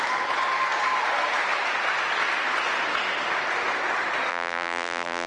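Audience applauding, easing off toward the end.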